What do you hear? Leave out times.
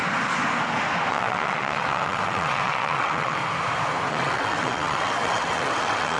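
Jet airliners' engines running close by as the planes taxi.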